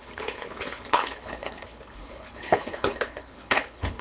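A Bedlington terrier mother licking her newborn puppy clean: irregular wet smacks and clicks, some sharp, at uneven intervals.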